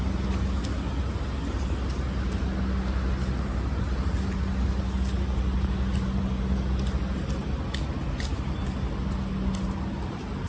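Steady low hum of idling vehicle engines, with a constant low drone under a wash of traffic noise. It cuts off suddenly near the end.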